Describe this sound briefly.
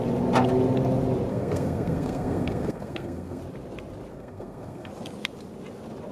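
Jeep engine running, heard from inside the cab while driving a rough, rocky trail.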